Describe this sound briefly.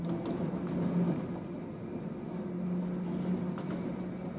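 Manx Electric Railway electric tram running, heard from inside its wooden front cab: a steady low motor hum that shifts a little in pitch, with frequent irregular clicks and knocks from the wheels on the track.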